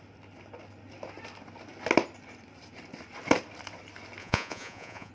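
A parcel being handled and opened: light rustling broken by three sharp clicks or knocks, about one and a half, three and four seconds in, the first two the loudest.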